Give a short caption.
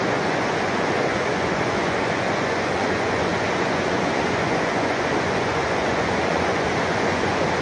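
Steady rushing of a river in flood, a fast muddy torrent running high after heavy rain.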